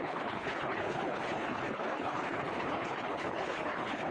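A large field fire burning through felled brush and bamboo in a slash-and-burn clearing: a steady, loud crackle of flames thick with quick small pops.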